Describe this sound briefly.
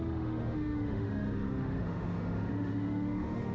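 Race truck engine at racing speed on the oval.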